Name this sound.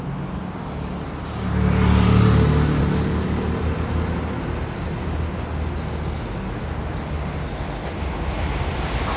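freight train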